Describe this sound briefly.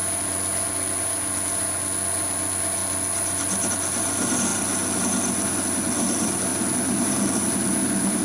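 Chinese mini lathe running with a steady motor whine while a carbide tool turns the head of a coach bolt.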